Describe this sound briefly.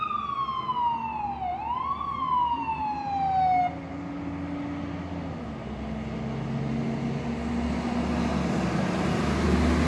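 Emergency vehicle siren wailing.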